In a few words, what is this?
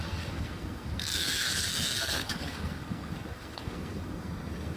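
mechanism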